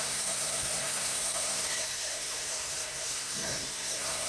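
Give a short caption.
Small electric motors of a DIY miniature locomotive and crane machine whirring steadily with a thin whine.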